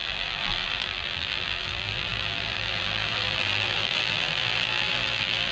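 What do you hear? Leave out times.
Off-road SUV's engine running as it crawls through deep mud toward the listener and passes close by, growing steadily louder, with tyres hissing and splashing through the muddy ruts and a few sharp clicks along the way.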